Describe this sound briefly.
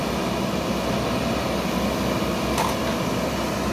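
Diesel engines of JCB backhoe loaders running steadily while digging. Now and then a sharp knock sounds as a bucket strikes the broken concrete slab and rubble.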